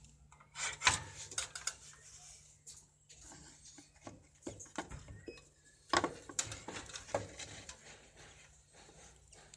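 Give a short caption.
Lovebirds calling.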